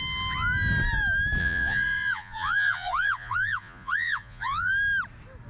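A rider on a Slingshot reverse-bungee ride screaming: one long high-pitched scream held for about two seconds, then a run of about six short screams, each rising and falling in pitch.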